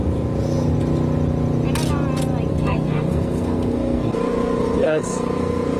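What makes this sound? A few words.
motor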